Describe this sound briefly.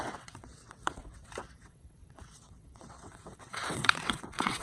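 Paper pages of an assembly instruction booklet turned by hand, rustling.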